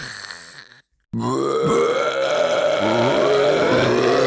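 A fading sound, a brief silence about a second in, then a long, loud, croaking burp-like vocal sound that wavers in pitch.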